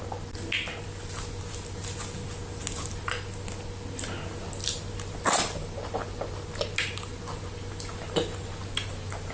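Close-up eating sounds of plantain fufu with stringy soup, eaten by hand: wet mouth smacks and chewing, with sticky squishes as fingers pinch off and dip the dough. The clicks come irregularly, with one louder smack about five and a half seconds in.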